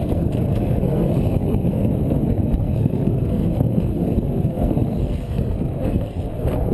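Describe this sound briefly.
Wind and trail rumble on a helmet-mounted action camera as a Specialized Big Hit downhill mountain bike is ridden fast down a dirt trail.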